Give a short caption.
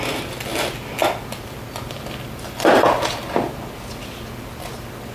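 Scattered clicks and knocks of a box turtle's shell and claws against a small ceramic dish and the wooden floor as it clambers around in the dish and climbs out.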